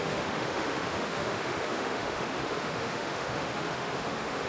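Loud, steady rushing of running water, an even hiss-and-roar with no breaks.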